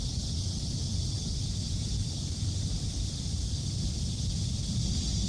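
Cicadas singing in a very loud, steady high-pitched drone that never breaks, with a low rumble underneath.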